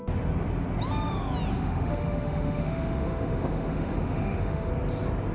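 A kitten meows once about half a second in: a short, high cry that rises and then falls.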